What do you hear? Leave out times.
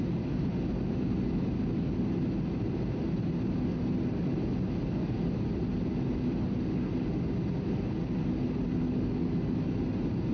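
Airbus A320neo airliner's jet engines running steadily: a constant low rumble with a faint hum that fades in and out several times.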